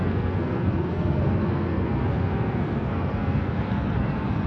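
Steady outdoor background noise: an even rushing hiss with a faint low hum underneath and no distinct events.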